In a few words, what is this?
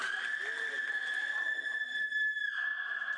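tone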